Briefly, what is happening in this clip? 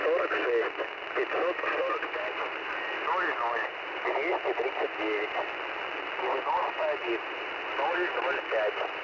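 Shortwave radio static.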